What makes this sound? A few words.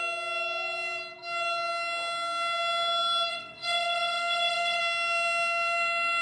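train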